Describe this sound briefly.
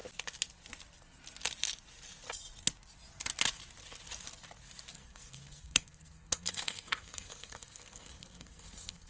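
Blocks of gym chalk squeezed and crushed by hand in a bed of chalk powder: a run of irregular dry crunches and snaps as the blocks crack and crumble between the fingers.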